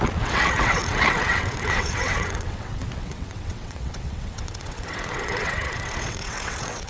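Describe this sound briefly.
Spinning reel being cranked.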